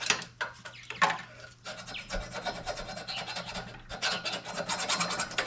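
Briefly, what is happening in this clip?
Parts and hand tools being handled during mini bike assembly.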